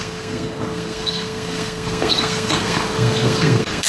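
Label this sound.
room tone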